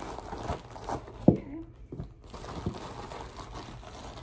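A heavily taped mail package being torn open: packaging crinkling and tape ripping in irregular crackles, with one sharp snap about a second in.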